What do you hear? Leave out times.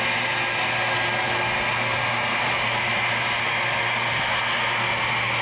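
Airbus A330-200's twin General Electric CF6-80E1 turbofans running at low taxi power: a steady jet whine with high tones over a low hum.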